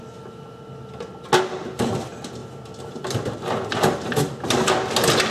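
Plastic and metal clicking and rattling as a freezer drawer's slide rail is worked loose and pulled out: one sharp click about a second in, then a run of rattling clicks from about two and a half seconds in until shortly before the end.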